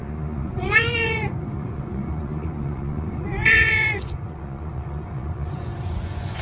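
Domestic cat meowing twice, about half a second in and again about three and a half seconds in. Each is a short call that rises and falls in pitch.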